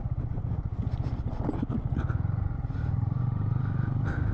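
Yamaha MT15's single-cylinder engine running steadily without revving, with a few faint knocks and scrapes.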